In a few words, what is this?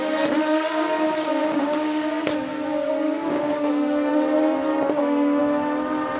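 motorcycle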